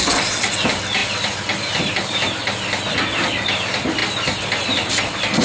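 Goat milking parlour din: many small birds chirping busily over a steady hiss, with a few knocks near the end.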